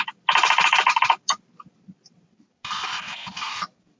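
A quick run of about ten computer-keyboard keystrokes in about a second, a paste shortcut pressed over and over, followed near the end by a soft, even hiss.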